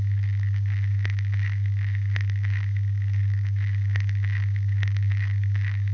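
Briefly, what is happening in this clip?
A steady low hum with faint scattered crackles and clicks over it.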